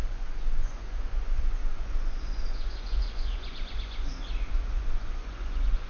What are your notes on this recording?
Combined recording of omnis and geophone on the ground. The Devil's Pit is the deepest pit in Lithuania: it is funnel-shaped and is about 40 metres deep. The regular circular upper pit diameter is 200 metres. The peat layer at the bottom of the Pit is about 10 metres tall bringing the total depth of the Pit to about 50 metres. The origing is unknown: tectonic or meteoritic.